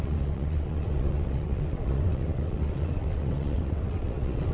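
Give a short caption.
Inside a moving R188 New York subway car: a steady rumble of wheels on rail and running gear.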